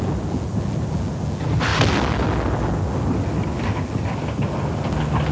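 A shell exploding about one and a half seconds in, a sudden blast that dies away over about a second, over a continuous low rumble of bombardment; another blast begins at the very end.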